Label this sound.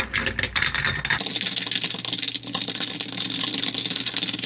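ice cubes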